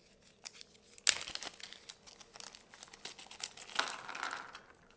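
Small plastic parts bag crinkling as it is opened by hand, with a sharp click about a second in and scattered small ticks, and a brief burst of crinkling near the end.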